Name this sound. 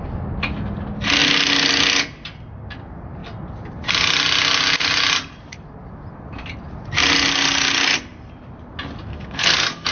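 impact wrench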